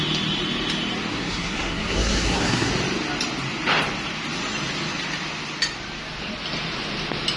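Chopsticks clicking against porcelain bowls and plates as people eat: a handful of short, sharp clinks, the loudest about four seconds in, over a steady background hiss.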